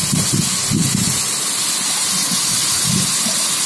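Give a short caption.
Chopped onions sizzling steadily in hot oil in a kadai.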